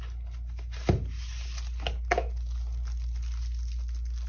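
A paperboard box being opened and handled: a sharp tap about a second in, then a rustling scrape with two small clicks around two seconds in as the bit holder comes out of its box.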